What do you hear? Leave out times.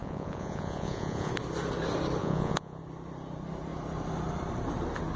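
2008 Daihatsu Mira's small three-cylinder petrol engine running, a steady low hum.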